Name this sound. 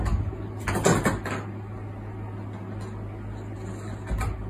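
kitten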